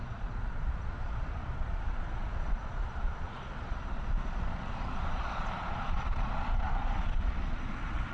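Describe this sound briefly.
Dassault Falcon 20F business jet with General Electric CF700 turbofans, running at low power while it taxis on the runway.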